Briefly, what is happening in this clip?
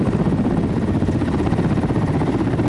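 Helicopter running close by, its rotor and engines giving a steady, rapid beat that does not change in level.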